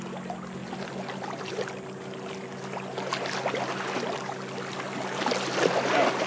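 Steady low drone of a boat's motor out on the lake, under water and wind noise that grows louder about five and a half seconds in.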